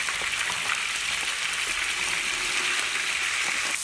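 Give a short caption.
Pork ribs frying in hot oil in a nonstick pan: a steady sizzle with crackling.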